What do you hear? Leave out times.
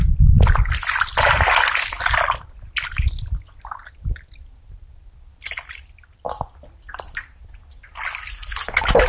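Shallow water splashing and sloshing, with mud squelching, as hands grab through it and bare feet wade.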